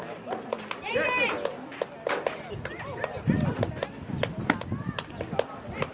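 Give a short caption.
Youth baseball players and coaches calling out across an open field, the words not clear, with many short sharp clicks scattered throughout.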